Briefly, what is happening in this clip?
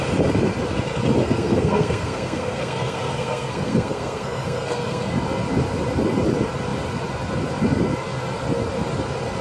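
Engine of a grapple-crane truck running steadily while its hydraulic knuckle-boom crane swings and lowers the grapple.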